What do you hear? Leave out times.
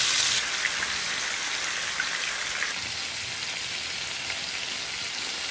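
Marinated chicken pieces frying in oil in a pan.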